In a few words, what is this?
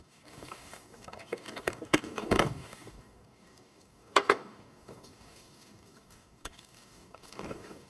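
power tool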